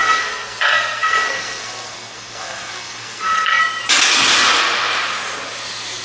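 Iron barbell plates clinking and ringing under a heavy barbell row. About four seconds in there is one loud crash of the loaded bar, which rings on and fades over a second or so.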